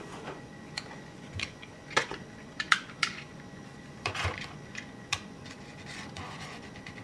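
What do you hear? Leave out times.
Plastic blister packaging and card backing being handled and opened: scattered sharp clicks, taps and crackles in irregular runs with short pauses.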